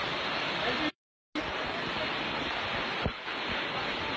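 A steady, loud rush of water in a flooded street. It cuts out completely for about half a second a second in, and there is a single sharp click about three seconds in.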